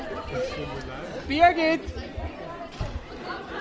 hallein, strautbrausswerfen
simone und david und alle
Hallein, Austria, 18 July